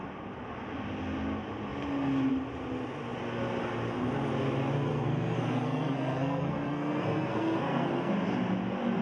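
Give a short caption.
Small hatchback autospeedway race cars lapping the circuit, their engines revving up and falling back through gear changes and corners, several engines overlapping.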